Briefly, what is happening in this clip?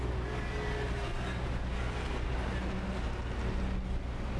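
Street traffic with a large engine running steadily nearby: a constant low hum under the wash of passing vehicles.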